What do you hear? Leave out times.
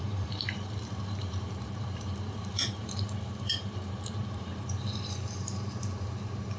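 Hot oil bubbling and sizzling quietly in a pan of deep-frying chicken nuggets as the pieces are lifted out on a metal spoon. Three sharp clinks of the spoon.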